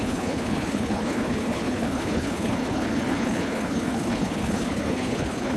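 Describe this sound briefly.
SEPTA Silverliner IV electric multiple-unit commuter cars rolling past at close range as the train pulls out of the station, a steady loud rumble of wheels and running gear.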